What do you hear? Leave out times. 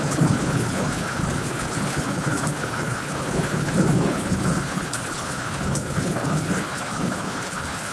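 Heavy rain falls steadily on foliage.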